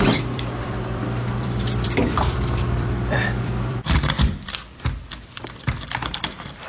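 A bunch of keys jangling, with sharp clicks and knocks of a door lock and doors being handled, mostly in the second half. A steady low hum runs under the first four seconds and cuts off abruptly.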